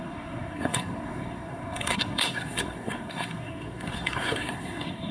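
Handling noise as a shoe's hang tag and its box are moved about: scattered clicks and rustles, the loudest a sharp click about two and a half seconds in, over a steady low background hiss.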